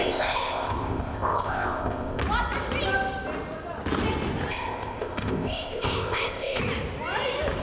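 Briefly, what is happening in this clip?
Basketball game on a hardwood gym court: a basketball bouncing as it is dribbled, among many voices of players and spectators.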